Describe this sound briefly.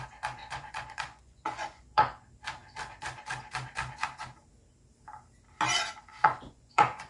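Chef's knife chopping garlic on a plastic cutting board: runs of quick light knocks of the blade against the board, broken by louder single chops and a brief pause.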